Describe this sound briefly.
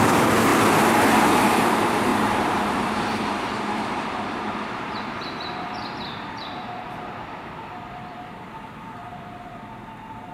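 Keihan 8000 series limited express electric train passing through the station at speed.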